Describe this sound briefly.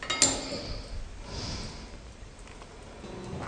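Hammer blows knocking old cement out of a shower wall around the valve.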